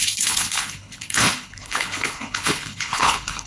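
Plastic packaging crinkling and crackling as hands squeeze and handle it, in a string of irregular crackles with a few sharper, louder ones.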